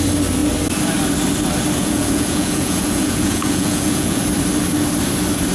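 Steady hum of running industrial machinery: a low drone with a constant mid-pitched tone over an even rushing noise, and one brief high blip about three and a half seconds in.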